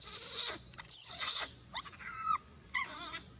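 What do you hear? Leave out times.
Baby long-tailed macaque screaming in distress.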